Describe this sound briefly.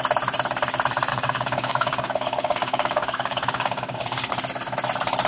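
Scroll saw running, its blade stroking rapidly up and down as it cuts fretwork in thin plywood, over a steady motor hum; the cutting noise swells and fades as the work is fed.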